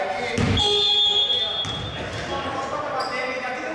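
Sounds of a basketball game in a large, echoing gym: a ball thumps on the hardwood about half a second in. Then a referee's whistle sounds as a steady high tone for about a second and a half, with players' voices around it.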